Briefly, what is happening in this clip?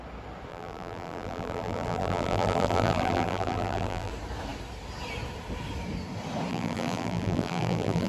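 Container freight train headed by Class 90 electric locomotives passing at speed.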